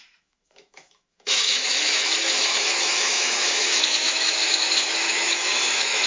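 Small Indian mixer grinder (mixie) grinding green garlic, green chillies and peppercorns into a paste in its small chutney jar. A few light knocks as the jar is set and locked on the base, then the motor starts suddenly about a second in and runs steadily with a faint whine.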